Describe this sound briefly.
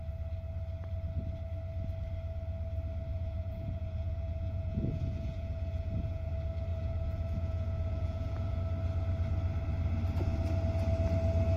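Diesel locomotive hauling a passenger train.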